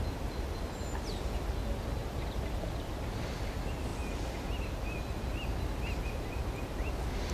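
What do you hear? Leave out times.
Steady low wind rumble on the microphone.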